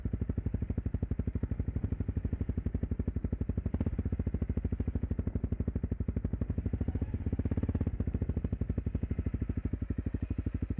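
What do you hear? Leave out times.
Dirt bike engine running under way, a rapid, steady pulsing close to the helmet-mounted microphone.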